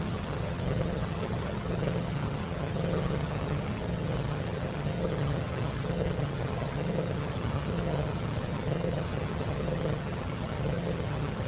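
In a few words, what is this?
cat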